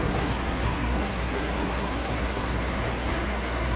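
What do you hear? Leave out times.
Steady hiss of heavy thunderstorm rain.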